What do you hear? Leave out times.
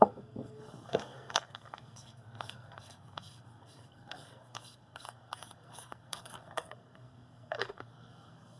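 Plastic packaging being handled: crinkling and tearing, with many small clicks and a few louder snaps.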